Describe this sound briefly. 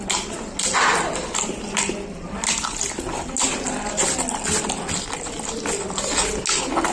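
Close-miked eating of rice and chicken: wet chewing and lip-smacking with many sharp mouth clicks, and no words.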